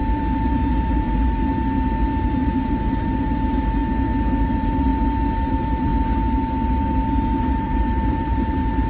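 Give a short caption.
Jet airliner's engines at climb power heard inside the passenger cabin just after take-off: a loud, steady rumble with a constant high whine.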